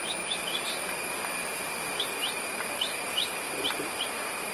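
Short, high bird chirps, about ten of them in small clusters of two or three, over a steady high hum and hiss of forest background.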